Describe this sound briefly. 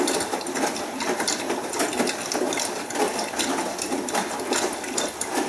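Beko WMB81445L front-loading washing machine tumbling a wet load of clothes in its drum during the main wash of a cotton 40°C cycle: a steady, busy churning with a dense patter of small clicks and knocks.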